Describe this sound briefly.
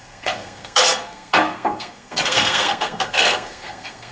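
Metal-framed glass front panel of a gas fire being handled and refitted into the firebox.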